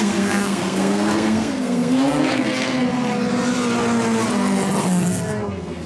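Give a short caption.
Several bilcross race cars' engines revving hard through a corner, pitch rising and falling with throttle and gear changes, with some tyre squeal.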